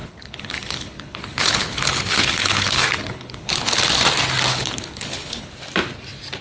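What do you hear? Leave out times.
Clear plastic packaging bag crinkling and rustling in irregular bursts as it is handled and opened, with some tearing.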